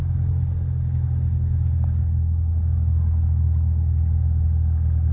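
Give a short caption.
Single-engine light aircraft's engine and propeller, a steady low drone heard inside the cabin.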